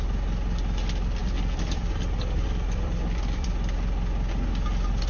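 Truck engine idling steadily, heard from inside the cab, with a few faint clicks of packaging being handled.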